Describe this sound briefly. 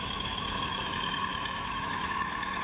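Radio-controlled scale WWI biplane's electric motor and propeller whining steadily as it taxis, over a low rumble.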